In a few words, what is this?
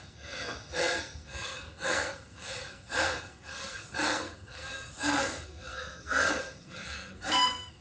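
breathing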